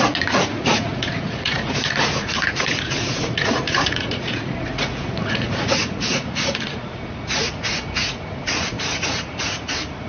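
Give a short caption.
Aerosol spray-paint can hissing in many short, irregular bursts as a coat of paint is sprayed on.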